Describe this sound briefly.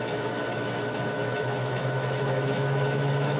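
Glass lap wheel running with a plywood turntable disc spinning loosely on its plate.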